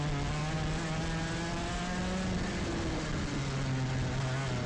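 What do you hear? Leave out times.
Parilla 125cc two-stroke kart engine, heard onboard, loud and running hard as the kart laps the track.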